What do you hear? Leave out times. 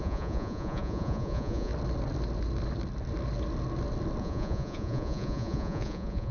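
Steady, loud wind rushing on the microphone of a camera moving at riding speed, heaviest in the low end, with a faint constant high whine.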